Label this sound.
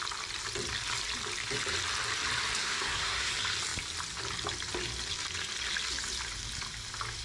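deep frying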